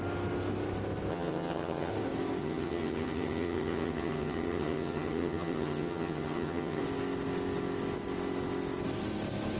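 Boat motor running steadily as the boat trolls along, its note shifting slightly about one and a half seconds in. Wind hiss on the microphone picks up near the end.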